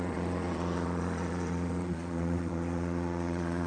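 A motor vehicle's engine running steadily, its pitch shifting down a little about halfway through.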